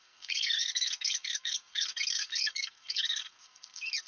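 Transfer tape being peeled away from its paper backing, lifting a cut vinyl stencil with it: sticky tape coming unstuck in several stretches with short pauses.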